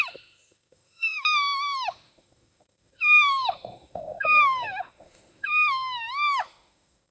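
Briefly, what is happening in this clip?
Elk mewing and chirping.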